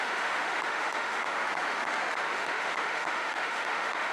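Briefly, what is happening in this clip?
Audience applauding.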